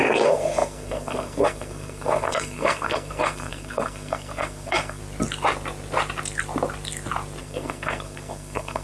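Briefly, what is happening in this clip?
Close-up chewing and biting of fried fish and rice, with many small irregular crunches and mouth clicks and a few louder crunches.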